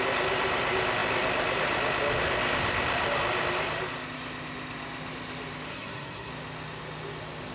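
Outdoor auction crowd din with a faint, wavering auctioneer's voice, then, about four seconds in, a quieter steady low engine hum with an idling tone, muffled as if heard inside a tractor cab.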